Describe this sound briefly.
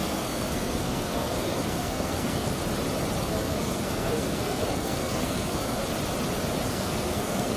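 River water rushing over rocks at a weir, a steady, unbroken rush of white water.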